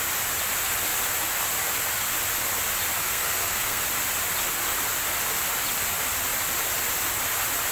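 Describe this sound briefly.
Steady outdoor ambience: an even high-pitched hiss that does not change, with faint small ticks repeating through it.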